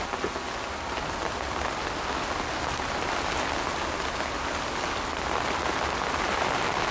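Steady rain: an even hiss scattered with many small drop ticks, over a low rumble.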